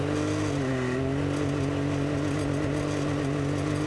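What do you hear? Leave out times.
Can-Am Maverick X3's turbocharged three-cylinder engine pulling at a steady speed with small dips in throttle.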